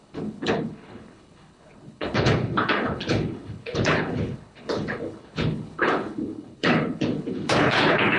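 Table football game in play: the hard plastic players strike the ball and the ball knocks against the table walls, in a fast irregular run of sharp knocks and slams. There is a short lull about half a second in, and the loudest cluster comes about seven and a half seconds in.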